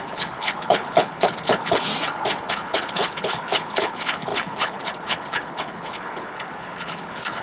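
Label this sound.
ratchet wrench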